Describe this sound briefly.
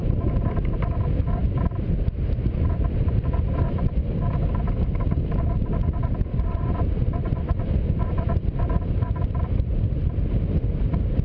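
Wind rushing over the microphone of a camera mounted on a hang glider in flight: a loud, steady, low rumble of buffeting air. A faint pulsing tone comes and goes in stretches over it.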